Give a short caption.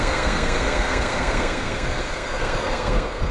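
Motorcycle engine running at road speed under heavy wind rumble on the rider's microphone.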